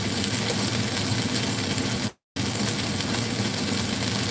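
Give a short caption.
Mayao fish pan-frying in a little oil in a nonstick pan: a steady sizzle, with a silicone spatula scraping and turning the pieces.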